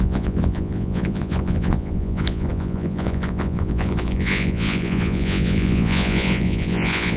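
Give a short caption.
Baby rattle with beads inside a clear plastic ring.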